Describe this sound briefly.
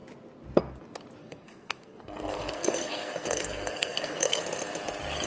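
A few sharp clicks.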